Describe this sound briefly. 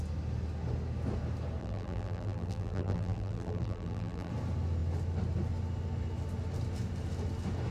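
A diesel railcar running along the line, heard from on board.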